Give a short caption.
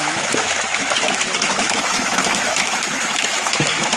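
A mass of fish crowded in a drawn net thrashing in shallow pond water.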